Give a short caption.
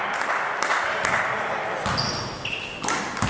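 Basketball game in a sports hall: the ball bouncing on the floor, sneakers squeaking and players calling out, all echoing in the hall.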